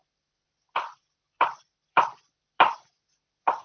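Kitchen knife cutting zucchini into chunks on a cutting board: five short knocks, about one every half second or so.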